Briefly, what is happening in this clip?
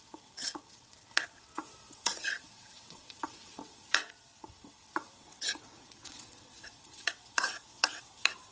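Metal spoon scraping and clinking against a wide metal wok while fried rice is stirred and tossed, in irregular sharp strokes.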